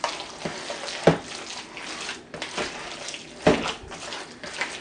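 A bare hand squishing and mixing creamy shredded-chicken salad in a plastic bowl, an irregular wet squelching with a few sharp clicks.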